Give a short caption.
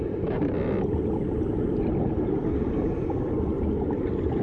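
Swimming-pool water heard underwater: a steady, muffled rumbling wash, with a few brief clicks as the water is stirred.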